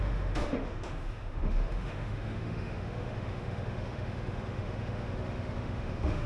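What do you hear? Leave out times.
Heavy diesel machinery running steadily.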